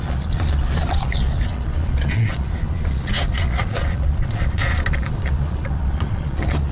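Scattered light clicks and scrapes of a hand setting down pliers and handling parts in a car's engine bay, over a steady low background hum.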